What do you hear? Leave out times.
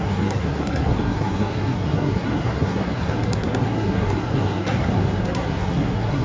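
A few faint, scattered clicks of a computer keyboard and mouse as a spreadsheet value is edited, over a steady low hum.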